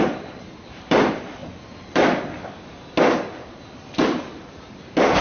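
Heavy blows struck on wood about once a second, six in all, the last two close together, as the old timber roof is demolished.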